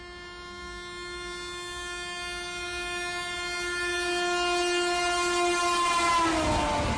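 Locomotive horn of a Rajdhani Express held in one long blast as the train approaches at speed, growing steadily louder. Near the end the horn's pitch drops as the locomotive passes, and the rush and clatter of the passing coaches takes over.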